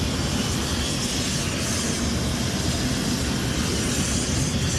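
Propane torches burning with a steady hiss as they heat a train wheel's steel tire to expand it for removal. A brief, louder sound comes right at the end.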